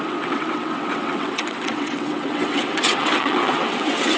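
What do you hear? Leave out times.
Car driving, its engine and road noise heard as a steady hum from inside the cabin.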